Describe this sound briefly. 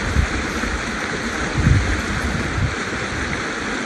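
Steady rush of flowing river water, with a few low thumps now and then.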